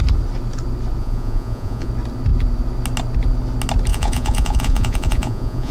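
Computer keyboard and mouse clicks: a few scattered clicks, then a quick run of keystrokes about three and a half seconds in that lasts a second and a half, over a low steady hum.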